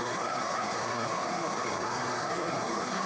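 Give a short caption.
Emco F1 CNC milling machine cutting metal with an end mill: the spindle and cutter run steadily through the stock.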